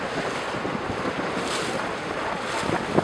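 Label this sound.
wind and water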